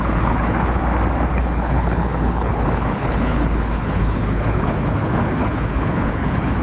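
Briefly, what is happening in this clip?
Steady street traffic noise: a continuous, even hiss and rumble with no single event standing out.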